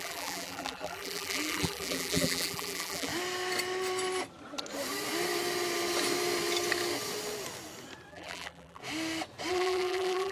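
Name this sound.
RC excavator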